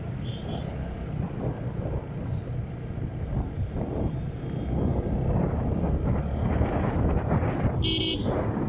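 Wind rushing over the microphone and road noise of a motorcycle riding in traffic. A short, high vehicle horn toot sounds about eight seconds in.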